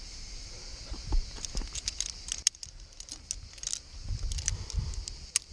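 Climbing carabiners and quickdraws clinking against the steel chain and rings of a top anchor as they are clipped and handled, a rapid run of sharp metallic jingles and clicks starting about a second in.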